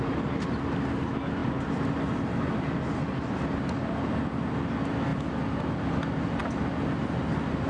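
Airbus A319 cabin noise in flight: a steady rumble of engine and airflow with a constant low hum.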